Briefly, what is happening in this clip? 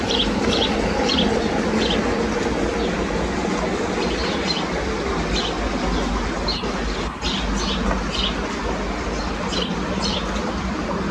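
Small birds chirping: short, high chirps repeated in loose clusters, over a faint steady background hum.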